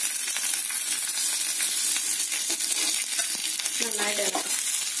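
Hot oil sizzling steadily in a small tempering pan as shallots and curry leaves fry in it with mustard seeds and dried red chillies, while a steel spoon stirs and clicks against the pan.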